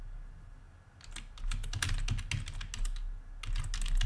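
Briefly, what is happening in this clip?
Typing on a membrane computer keyboard in runs of quick key presses broken by short pauses, with a dull low thud under the keystrokes.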